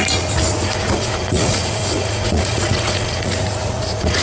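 A plastic spatula stirring flour, olive oil and water into a dough in a stainless steel bowl: quiet scraping with several soft knocks against the bowl.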